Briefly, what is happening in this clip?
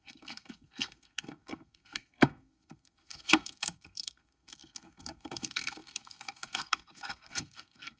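Old battery cells being handled and worked out of a MacBook Pro's aluminium case: irregular rustling and scraping with scattered clicks and knocks of the pack against the case.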